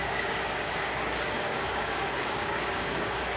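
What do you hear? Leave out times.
Boat's inboard engine running steadily in its flooding engine compartment, heard through the open hatch. The compartment is taking on water.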